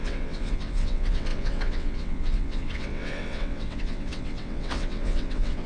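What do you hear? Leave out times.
Pastry brush glazing raw dough pieces on a paper-lined baking tray: soft, irregular dabbing and brushing strokes, with a couple of sharper clicks.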